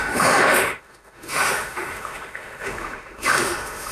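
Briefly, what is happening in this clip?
Metal perforated spatula stirring chicken feet through thick, wet masala gravy in a metal kadhai: several wet scraping strokes.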